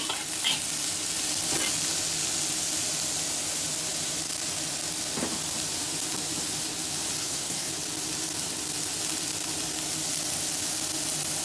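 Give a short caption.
Sliced bitter gourd and garlic sizzling in oil in a wok while a spatula stirs and scrapes.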